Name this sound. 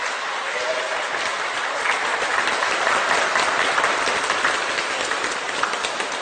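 applause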